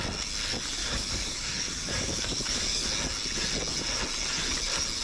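Mountain bike riding fast down a packed-dirt trail: a steady rush of tyre and wind noise with many small rattles and knocks from the bike over the bumps.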